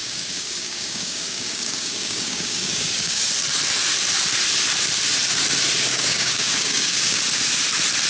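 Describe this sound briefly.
Ten-car N-gauge model train, a Micro Ace Keio 9000 series, running on TOMIX canted track: a steady hissing rattle of wheels on the rails.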